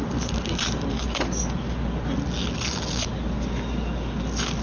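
Foam kitchen sponge being torn apart by hand: several short, crackly rips, the sharpest about one and a half seconds in and just after three seconds.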